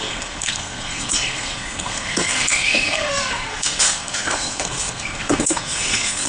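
Sharp wet clicks and smacks of someone chewing and eating with their hands, the loudest a little after five and a half seconds in. In the middle, a faint animal call falls in pitch for about a second.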